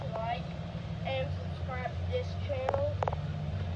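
High-pitched voices talking and exclaiming over a steady low hum, with a few sharp clicks near the end.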